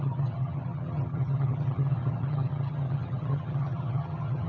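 Steady low mechanical hum over an even background hiss, with one brief knock about a second in.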